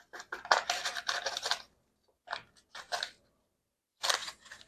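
Paper packet of instant pudding mix crinkling and rustling as it is emptied and shaken out over a mixing bowl, in several short bursts with brief pauses between them.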